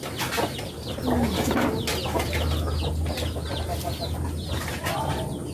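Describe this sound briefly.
Chickens clucking in a farmyard.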